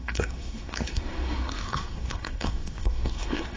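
A person chewing fried seasoned dried squid: irregular crisp crunches and wet mouth clicks, with a sharper crunch near the end.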